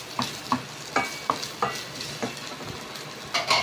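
Chopped ginger frying in hot oil in a stainless steel pot, stirred with a wooden spatula that scrapes and knocks against the pot every few tenths of a second over a light sizzle. A quick run of louder knocks comes near the end.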